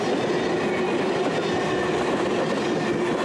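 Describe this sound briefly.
Freight train's covered grain hoppers and tank cars rolling past close by: steel wheels running on the rails in a loud, steady rumble and clatter, with a steady hum underneath.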